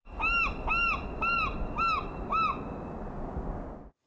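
Glaucous-winged gull calling: a series of five short, arched cries, about two a second, over a low steady rumble.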